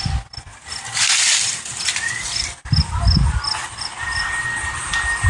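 Rustling of garden foliage and footsteps, with a run of short, evenly spaced high chirps, about three a second, that stop about four seconds in; a thin steady high tone follows.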